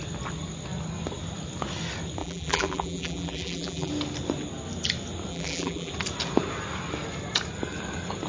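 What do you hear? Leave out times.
Close-up eating sounds: a man chewing mouthfuls of chicken noodles, with scattered sharp clicks of a metal spoon and chopsticks against the plate and bowl.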